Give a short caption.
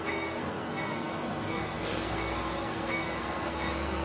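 Metrolink MP36PH-3C diesel locomotive pulling away from the station, its engine growing louder as it accelerates toward the listener. A high whine climbs steadily in pitch.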